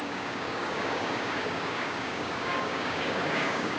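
Steady outdoor rushing noise with no distinct events.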